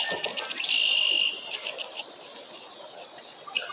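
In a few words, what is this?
insect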